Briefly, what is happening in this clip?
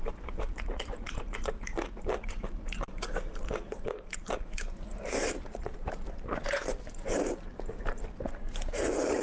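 Close-miked eating of curly instant noodles: steady wet chewing and small mouth clicks, with several louder slurps of noodles.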